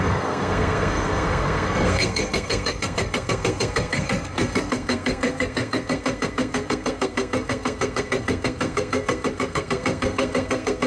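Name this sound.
hydraulic breaker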